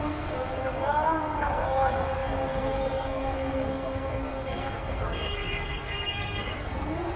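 Busy city street traffic with long horn blasts and voices over a steady traffic din; a higher, brighter horn sounds for about a second and a half near the end.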